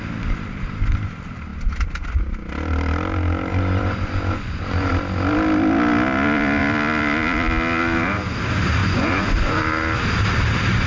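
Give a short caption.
Dirt bike engine revving up and falling away again and again as it is ridden through the gears, heard from the rider's helmet with wind rush and a few sharp knocks.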